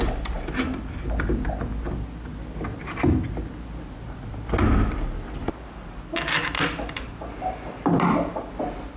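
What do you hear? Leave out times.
Clicks, knocks and scrapes of a Mauser Kar98k's steel trigger guard and floorplate being fitted into the wooden stock and screwed down.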